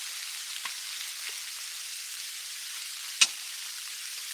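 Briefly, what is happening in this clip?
Wood-burning tent stove: a steady hiss with a few sharp crackling pops from the burning firewood.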